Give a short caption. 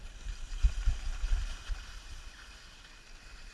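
Wind buffeting the camera's microphone while skiing downhill, with the hiss of skis sliding over packed snow swelling and fading.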